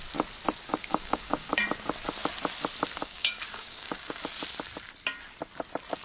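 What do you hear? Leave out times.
Halved quail sizzling in hot oil and butter in a cast-iron kazan, stirred with a metal spatula.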